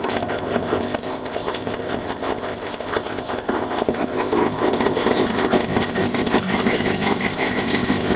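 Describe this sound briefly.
Rally Roller foam court-drying roller being pushed over a wet hard tennis court: a steady, dense crackling rattle as the sponge roller and its frame roll through standing water.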